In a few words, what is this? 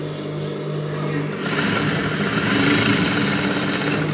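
sewing machine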